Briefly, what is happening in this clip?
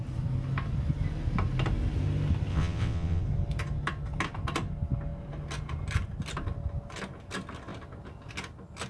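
Irregular metallic clicks and clinks of a socket wrench with a long extension working a 10 mm nut on the ECU mounting, some in quick runs and a few sharper single knocks.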